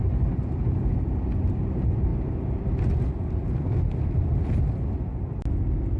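Steady low rumble of a moving truck's engine and tyres, heard from inside the cab. It breaks off briefly near the end and comes back as a steadier hum.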